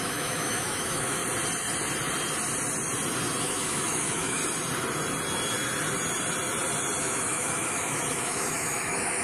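ATR 72 airliner's twin turboprop engines and propellers running as it taxis in at low power, a loud steady rushing drone.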